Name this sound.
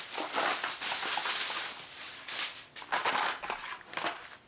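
plastic bag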